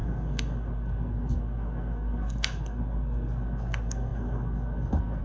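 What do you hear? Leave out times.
Fresh green beans being snapped by hand, about six crisp snaps at irregular intervals as the ends are broken off.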